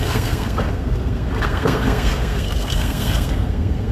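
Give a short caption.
Pool water splashing from a swimmer's strokes, over a steady rumble of wind on the microphone.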